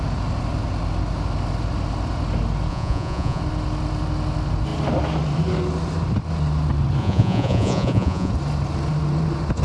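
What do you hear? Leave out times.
Skid-steer loader's engine running steadily, its pitch shifting now and then as it works, with a few short clanks and knocks along the way.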